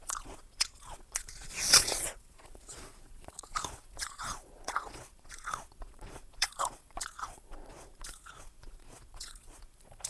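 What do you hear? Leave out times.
A raw apple being chewed close to a clip-on microphone: continuous crisp crunching and chewing.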